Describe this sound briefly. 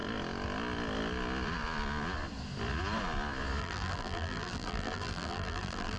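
Motocross bike engine revving up and falling back again and again as the rider opens and closes the throttle around a dirt track, heard close up from a camera on the bike.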